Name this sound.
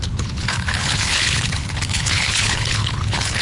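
dry leaves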